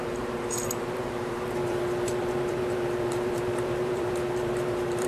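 Steady mechanical hum at one fixed pitch, with a few light metallic clicks from carburetor parts being handled.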